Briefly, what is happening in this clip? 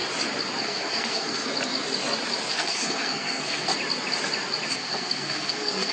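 Forest ambience dominated by a steady, high-pitched insect drone.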